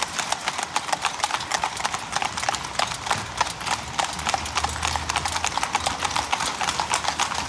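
Hooves of several cob horses clip-clopping on a tarmac road as they pull carts, a fast, dense patter of many hoof strikes. A low hum joins in about halfway through.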